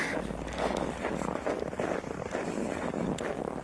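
Clothing rustling against the microphone and footsteps while walking with the camera held close, irregular and noisy throughout.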